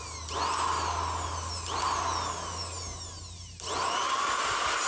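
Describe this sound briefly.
Small electric angle grinder with a cut-off wheel cutting into a brass lock plate held in a vise.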